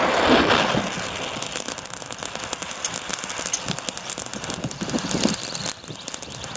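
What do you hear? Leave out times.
Oxy-acetylene welding torch flame hissing steadily on steel plate, with a fine crackle of sparks spitting from the molten puddle as a fusion bead is run.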